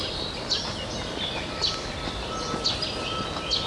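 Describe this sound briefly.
Many songbirds singing together in a morning chorus, a dense run of short chirps and trills, over a steady low background rumble.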